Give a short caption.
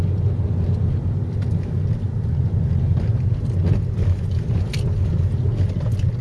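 Car driving along a paved road, heard from inside the cabin: a steady low rumble of engine and tyres.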